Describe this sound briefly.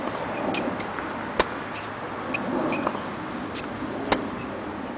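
Tennis racket striking the ball during a rally.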